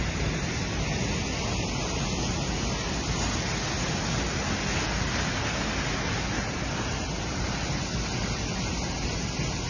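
Waterfall pouring down a granite rock face: a steady rush of falling water and spray, which breaks off for an instant near the end.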